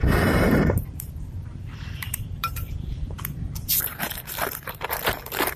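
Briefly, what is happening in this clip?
Water poured from a plastic bottle into a metal cooking pot over a campfire.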